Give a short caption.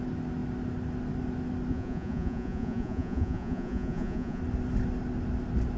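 Car driving at highway speed, heard from inside the cabin: steady engine drone and tyre and road noise.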